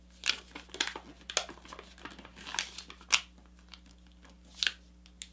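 A sheet of paper being folded and pressed flat by hand: irregular crinkles and crisp rustles as the layers are flattened, the sharpest about three seconds in and again about four and a half seconds in.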